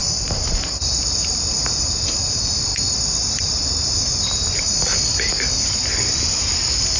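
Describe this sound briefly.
Steady high-pitched chorus of night insects in the rainforest, with a few faint sharp clicks.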